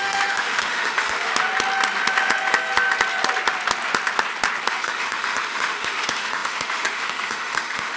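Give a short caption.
An audience applauding.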